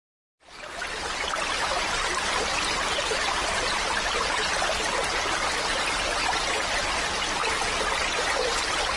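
Steady running-water sound, like a flowing stream, fading in about a second in and holding even.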